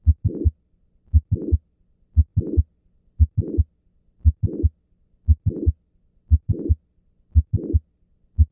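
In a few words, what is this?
heartbeat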